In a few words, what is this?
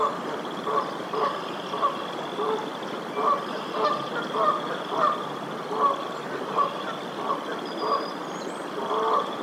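goose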